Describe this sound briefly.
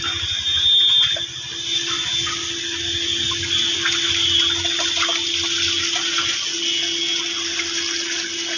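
Water from a hose gushing into a plastic basin in a steady rush, with a few brief splashes as hands grab fish in shallow water. A steady hum runs underneath.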